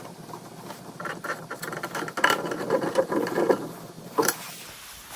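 Screwdriver working a terminal screw on a switching power supply's screw terminal block while a wire lead is fastened: faint, irregular scraping and small clicks, with one sharper click about four seconds in, stopping about four and a half seconds in.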